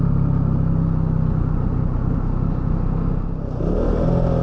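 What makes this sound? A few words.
motorcycle engine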